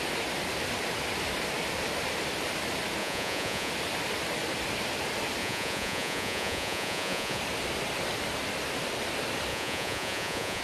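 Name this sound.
stream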